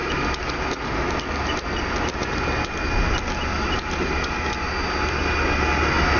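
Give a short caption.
Long N scale model train of passenger and freight cars rolling by, its wheels clicking over the track over a steady low hum.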